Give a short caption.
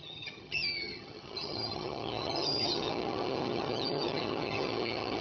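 Seaside soundscape of gulls crying over a steady wash of surf.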